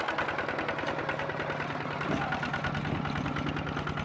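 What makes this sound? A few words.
power tiller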